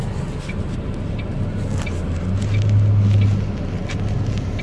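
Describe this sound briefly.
Truck diesel engine idling, heard from inside the cab.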